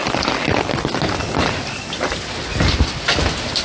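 Rain falling, with scattered sharp drop hits on an umbrella held just overhead.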